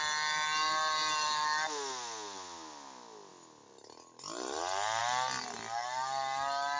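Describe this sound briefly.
Stihl 070 two-stroke chainsaw ripping a waru log lengthwise at high revs.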